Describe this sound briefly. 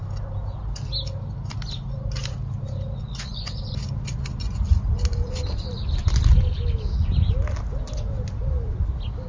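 Birds chirping in a vegetable garden, with many sharp clicks and snips of plants being cut back and cleared by hand.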